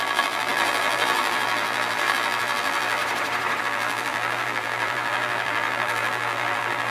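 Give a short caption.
Milling machine running a fly cutter through the gearbox casing, a fast, even chatter of the single cutting tooth biting the metal.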